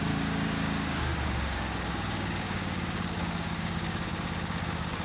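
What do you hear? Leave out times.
Briggs & Stratton 20 hp air-cooled V-twin in a lawn tractor, just started on choke and running.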